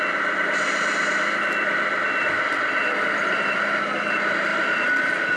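Reversing beeper of a radio-controlled model truck's sound unit: short high beeps about once every 0.7 s over a steady hum.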